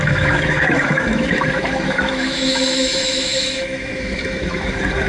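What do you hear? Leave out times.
Underwater sound of water and air bubbles gurgling.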